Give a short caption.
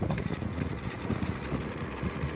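Honda Scoopy scooter riding along a road: steady wind buffeting on the microphone over the scooter's running engine and tyre noise.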